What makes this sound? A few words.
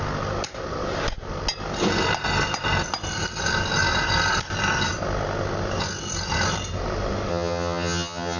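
hand tools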